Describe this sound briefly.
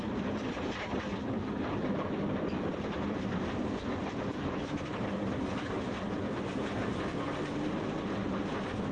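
Rally car at speed on a dirt stage, heard from inside the cabin: the engine running hard under a constant dense rattle and rush of stones and dirt against the underbody and tyres, at a steady loud level.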